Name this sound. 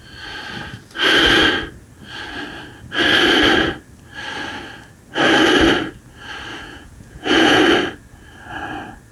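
breathing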